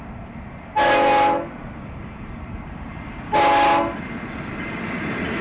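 Freight locomotive air horn giving two short blasts about two and a half seconds apart, each a chord of several tones, over the steady rumble of a train that grows louder toward the end.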